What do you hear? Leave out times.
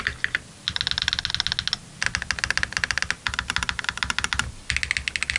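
Typing on a Zoom75 mechanical keyboard with a carbon-fibre plate, plate foam, Owlab Neon switches and GMK keycaps: dense runs of quick key clacks, broken by a few brief pauses.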